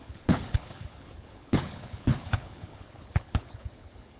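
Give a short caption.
Aerial firework shells bursting.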